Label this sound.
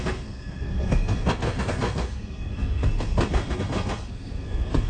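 freight train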